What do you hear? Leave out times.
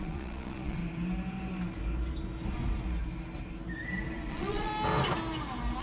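A 5-ton electric forklift at work: its motors give a steady hum.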